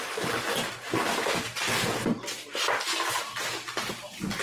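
Handling noise at a desk: rustling and soft knocks as paper and a pen are moved about on a desk mat.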